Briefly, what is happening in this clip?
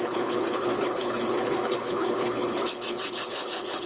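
Drill press running and boring holes through 7/8-inch Baltic birch plywood with a hole saw: a steady motor tone under the noise of the cutter chewing wood.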